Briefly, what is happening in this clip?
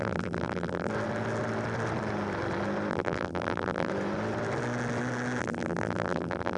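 Dirt bike engine running under way.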